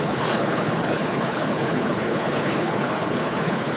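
Steady, even background rush through a shop room, with a few faint soft rustles as a cloth is wrapped around a steel bar.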